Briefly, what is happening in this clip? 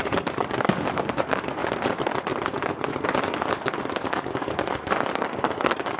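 Fireworks.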